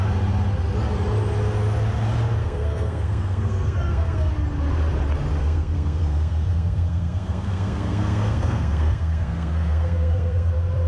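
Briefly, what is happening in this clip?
Freightliner race truck's heavy diesel engine at racing speed, a loud deep drone whose pitch climbs and drops repeatedly as the revs rise and fall through gear changes, with other race trucks close around.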